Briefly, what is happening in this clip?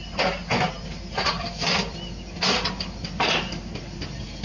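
Hitachi EX120 excavator working at a distance.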